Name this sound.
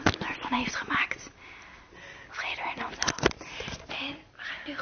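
whispering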